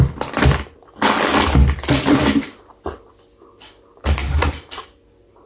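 Candy packaging being handled: crinkly plastic rustling and small knocks in four short bursts, the longest between about a half and two and a half seconds in.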